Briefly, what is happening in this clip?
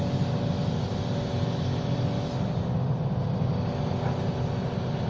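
Diesel engine of a tracked hydraulic excavator running steadily under load as it digs a trench, with repeated clanks and scrapes of the bucket in rocky soil.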